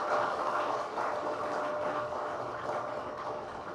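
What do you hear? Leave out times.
A crowd of guests applauding.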